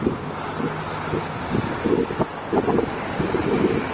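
Wind buffeting the microphone in irregular gusts, over the steady sound of street traffic.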